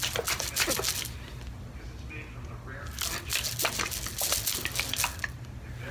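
Small plastic containers being shaken and handled: quick, irregular clicks and crinkles in two spells, one at the start and another from about three seconds in, with a quieter gap between.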